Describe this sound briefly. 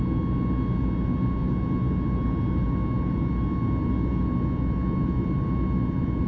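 Cabin noise of a Boeing 737 MAX 8 climbing after takeoff, heard from a seat by the wing: its CFM LEAP-1B turbofan engines and the airflow give a steady low roar with a steady whine over it.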